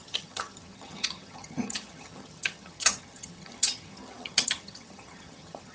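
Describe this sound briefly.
Close-miked chewing and mouth sounds of a person eating cheese-topped buffalo ranch fries.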